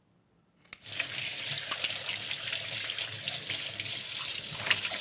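Kitchen tap turned on about a second in, running steadily into a stainless steel sink as plastic-gloved hands rinse under the stream.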